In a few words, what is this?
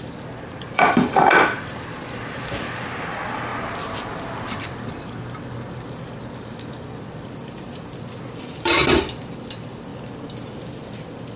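cookware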